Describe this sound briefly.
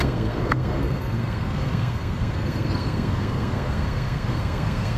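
Steady rumble of street traffic.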